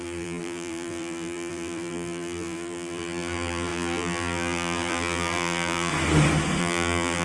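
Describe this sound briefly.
CNC vertical machining center face-milling the top of a metal block under flood coolant: a steady spindle hum with the hiss of the cut and the coolant spray.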